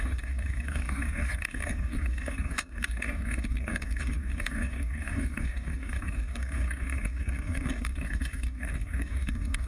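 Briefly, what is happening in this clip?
Mountain bike ride recorded from the rider's camera. First come irregular knocks and rattles of the bike over rough trail.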